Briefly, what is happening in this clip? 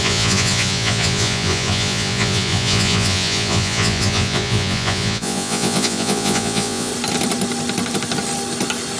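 A wooden spoon stirs a thick soybean-paste and vegetable mixture in a stainless steel pot.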